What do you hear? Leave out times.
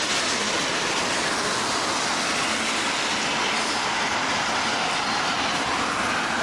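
Steady hiss of cars passing on a wet road, tyre spray swelling and fading as each goes by, with rain falling.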